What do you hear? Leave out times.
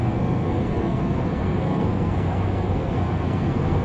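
Kobe Municipal Subway 6000 series electric train running at speed through a tunnel, heard from inside the car as a steady, loud rumble of wheels on rail.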